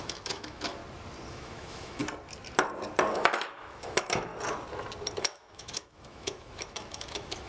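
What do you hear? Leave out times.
Stainless steel sanitary tri-clamps being fitted by hand around the joints of a Sentry ISOLOK M4KSA sampler.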